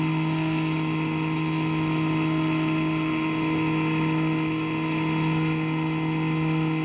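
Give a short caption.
An FPV model airplane's motor and propeller running at a steady cruise throttle, picked up by the onboard camera. It makes an unchanging hum with several fixed pitches, over a rush of airflow.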